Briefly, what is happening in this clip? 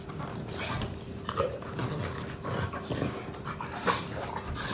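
An English Mastiff and an Old English Bulldog play-fighting, mouthing at each other's heads with irregular bursts of breathing and mouth noise.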